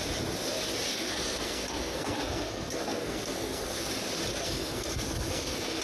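A metal spatula stirring and scraping a thick, dry vegetable and fish-roe mixture around a metal wok (kadai) over the heat, with a steady sizzle underneath. Now and then the spatula gives a faint click against the pan.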